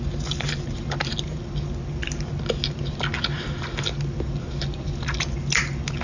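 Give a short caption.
Chewing and crunching chunks of cornstarch close to the microphone.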